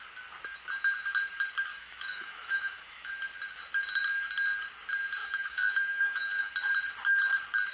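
A bell on a hunting dog's collar ringing as the dog runs through undergrowth, struck irregularly many times a second with a steady jangle.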